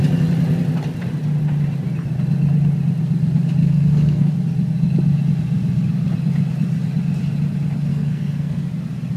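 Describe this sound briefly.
Off-road vehicle engines, a Ford pickup and a lifted Jeep Wrangler, running at low revs as they crawl over a steep, rocky dirt trail.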